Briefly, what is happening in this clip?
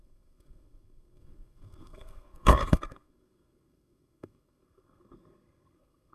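A jet surfboard's hull bumping and scraping against a stream bank with water sloshing around it.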